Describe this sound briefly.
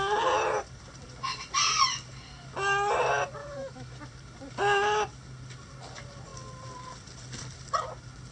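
Backyard chickens, hens and roosters together, clucking and calling.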